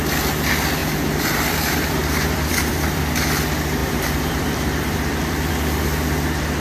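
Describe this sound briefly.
Fire engine's diesel engine running steadily as it pumps water to the hose lines, with a low, even hum under a constant rushing noise.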